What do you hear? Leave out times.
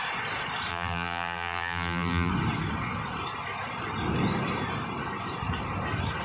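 Heavy rain pouring down in a windy storm, a steady hiss of rain on a flooded street.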